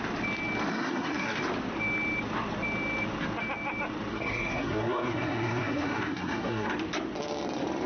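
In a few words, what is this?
reversing alarm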